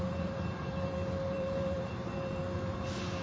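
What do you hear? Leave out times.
Automatic car wash machinery running.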